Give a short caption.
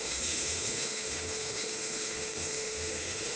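A faint steady hum, one constant tone over a soft background hiss, with some low rumbling now and then.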